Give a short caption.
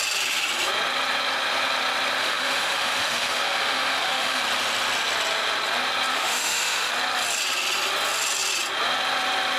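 Wood lathe spinning a long wooden sofa-leg blank while a hand-held turning chisel scrapes and cuts it, shavings flying off. There is a steady scraping rasp of steel on wood over the lathe's hum, which wavers up and down, and bursts of sharper cutting noise come and go.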